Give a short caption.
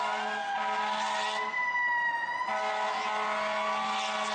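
Seagrave fire engine responding.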